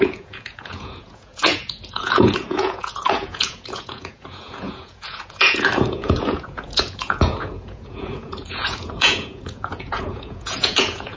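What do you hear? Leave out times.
Chewing and biting on spicy fried chicken feet.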